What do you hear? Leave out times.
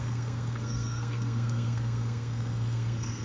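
Woodland ambience: a steady low hum under many short chirping animal calls.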